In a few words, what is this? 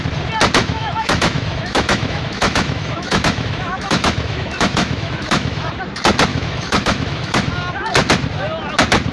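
machine gun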